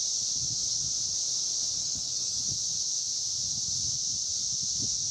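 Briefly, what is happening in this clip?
A dense chorus of periodical cicadas: a steady, unbroken high-pitched drone that never pauses. Occasional low rumbles of wind on the microphone sit beneath it.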